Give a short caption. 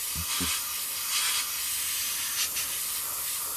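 Airbrush spraying grey lacquer primer: a steady hiss of air and paint with brief louder puffs now and then.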